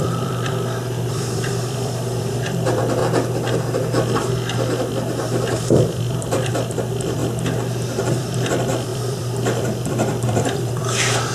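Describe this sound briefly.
Hero 9622 fountain pen with a very fine nib writing on paper: faint scratching of the nib as it forms letters, with a few short knocks scattered through.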